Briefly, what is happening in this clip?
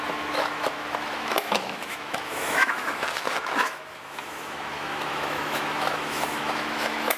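Cardboard templates being handled and marked against a steel tank.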